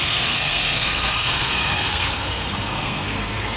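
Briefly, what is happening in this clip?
Corded rotary polisher whining steadily as its foam pad buffs car paint during paint correction.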